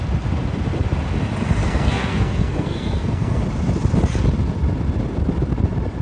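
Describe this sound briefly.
Wind buffeting the microphone of a moving motorbike: a loud, uneven low rumble with no speech over it.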